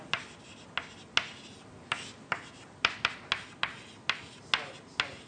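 Writing on a lecture board: an irregular run of sharp taps and short scratches, about three a second.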